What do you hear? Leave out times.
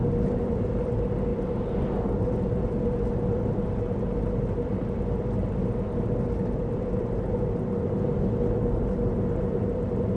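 Car driving along a road, heard from inside the cabin: a steady rumble of tyres and engine with a constant hum.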